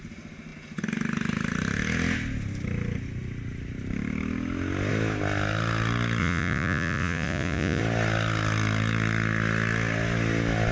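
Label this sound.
ATV engine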